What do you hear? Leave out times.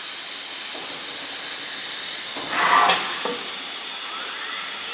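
Automatic tool-change spindle of a JCUT 1330 CNC wood router.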